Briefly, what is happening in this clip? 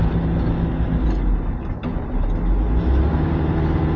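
Mercedes Vario 818 truck's diesel engine running steadily while holding the truck back on a steep descent with its engine brake.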